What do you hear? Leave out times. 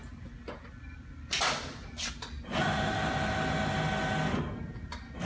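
Schroder SPB 3200/3 hydraulic CNC folding machine cycling through a fold.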